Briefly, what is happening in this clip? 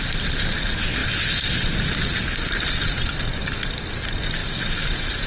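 Mountain bike rolling down a dirt singletrack covered in dry leaves: tyre and rolling noise throughout.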